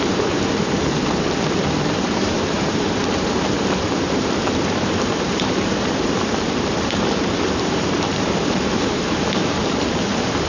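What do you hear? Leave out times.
Food cooking over a freshly lit burner: a steady sizzling hiss with scattered sharp pops.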